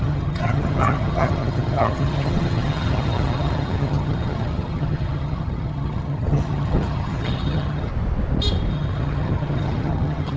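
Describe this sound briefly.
Road traffic on the street below, a steady low rumble of passing vehicles.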